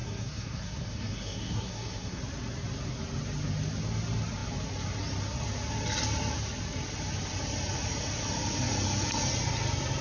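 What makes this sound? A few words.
traffic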